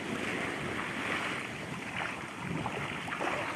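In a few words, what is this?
ocean surf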